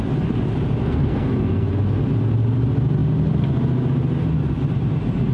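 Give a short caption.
Mercedes-Benz Actros truck's diesel engine heard from inside the cab while driving, a steady low drone whose pitch rises gently in places as the lorry picks up speed.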